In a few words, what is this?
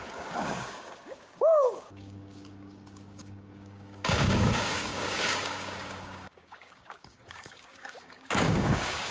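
splash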